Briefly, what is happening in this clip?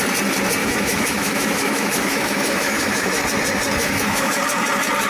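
Home-built flat-die pellet mill running steadily under its drive motor while feed is being pressed into pellets: a loud, even machine drone with a steady low hum.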